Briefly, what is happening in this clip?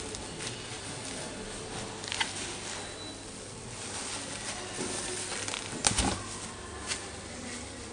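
Bubble wrap rustling and crinkling as it is handled and pulled back from a boxed unit, with a few sharp crackles.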